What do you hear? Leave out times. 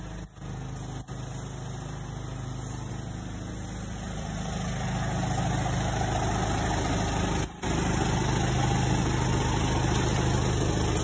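An engine running steadily.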